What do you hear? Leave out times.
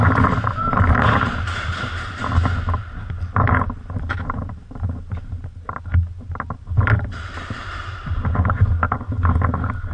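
Rumbling handling noise on a gun-mounted action camera's microphone as the marker is carried while walking, with many irregular knocks and clicks.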